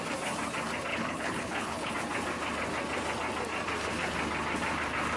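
Engine of a small passenger water-taxi boat idling at the pier with a fast, even knock.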